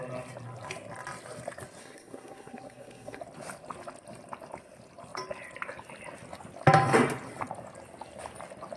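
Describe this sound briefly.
Fish curry gravy bubbling at a boil in a pan, a steady hiss with small pops.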